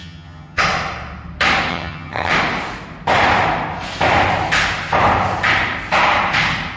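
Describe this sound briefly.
A mason's steel trowel working cement mortar on a concrete floor.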